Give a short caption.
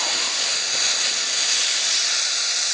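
Oxy-fuel rosebud heating torch burning steadily with a loud hiss as it heats the steel.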